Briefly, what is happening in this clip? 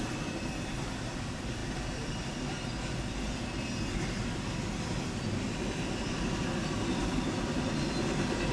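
Double-stack intermodal container freight train rolling past a grade crossing, a steady, unbroken noise of wheels on rail as the container cars go by.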